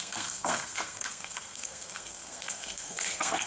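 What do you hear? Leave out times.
Slotted spatula stirring peanuts and dals through hot oil in a non-stick kadai.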